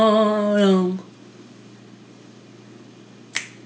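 A woman singing unaccompanied, holding a long note with vibrato that ends about a second in, then one sharp click near the end.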